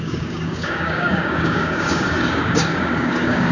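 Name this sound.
freight train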